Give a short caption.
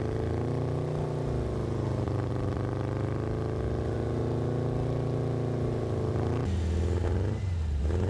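Air-cooled Volkswagen flat-four engine running just after starting.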